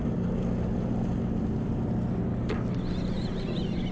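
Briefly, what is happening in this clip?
Steady low drone of a large party fishing boat's engine, a constant hum with a wash of noise over it.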